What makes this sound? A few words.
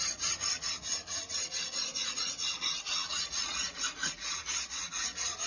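angle grinder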